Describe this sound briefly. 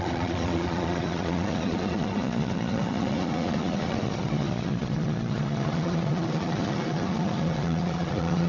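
Cummins QST30 V12 diesel engine of a 1000 kW generator set, just started: it runs up from idle at about 900 rpm.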